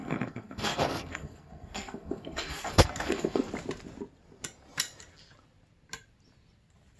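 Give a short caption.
Scraping and tapping of a small tool against the plastic tank and nut as epoxy is worked into the grooves of the nut's hole.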